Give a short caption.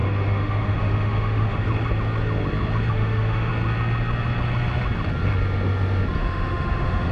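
Police two-tone siren alternating between a high and a low note, at times changing to a rapid warble, over a motorcycle engine revving up and down as it accelerates and shifts.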